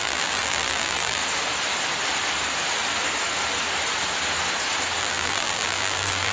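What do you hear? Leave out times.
A steady, even hiss at a constant level, with soft low bumps now and then.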